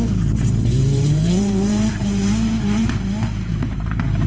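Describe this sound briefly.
Autocross buggy's engine running hard on a dirt course.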